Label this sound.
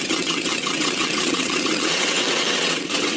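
model engine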